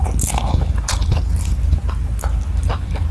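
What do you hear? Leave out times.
Close-up chewing of fresh herbs, coriander and spring onion, with a string of sharp, irregular crunching clicks. Underneath runs a steady low rumble of strong wind on the microphone.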